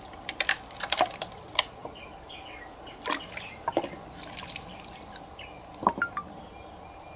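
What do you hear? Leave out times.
Hands splashing and sloshing in shallow river water while rinsing freshwater mussels.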